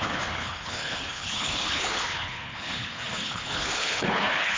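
Radio-controlled monster truck's motor whirring and tyres scrubbing on a concrete floor. There is a sharp knock as it lands off a jump about a quarter second in, and another knock just past four seconds.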